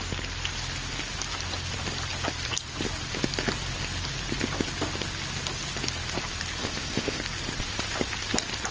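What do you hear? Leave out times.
Waterfall: a steady rush of falling water, dense with small splashes and drips, over a low rumble.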